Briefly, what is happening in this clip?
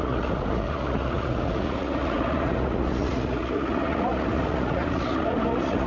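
Mercury OptiMax two-stroke outboard motor running steadily.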